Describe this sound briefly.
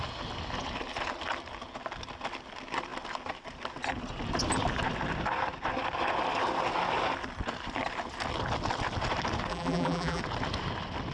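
Mountain bike rolling down a rocky dirt trail: tyres crunching over loose stones, with frequent clicks and knocks from rocks and the bike's rattling parts, under a heavy low rumble of wind buffeting the microphone.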